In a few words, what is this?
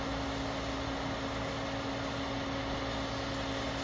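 truck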